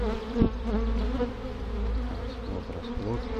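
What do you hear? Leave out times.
Honey bees of an opened hive buzzing in a steady hum, with occasional wooden knocks and scrapes as hive frames are lifted out and handled.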